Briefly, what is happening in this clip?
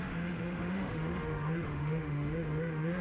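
Turbocharged 2018 Ski-Doo 850 two-stroke twin snowmobile engine under way.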